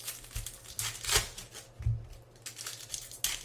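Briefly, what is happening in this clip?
Plastic-foil wrappers of Bowman baseball card packs crinkling and tearing as they are opened, mixed with quick clicks and snaps of cards being handled and stacked.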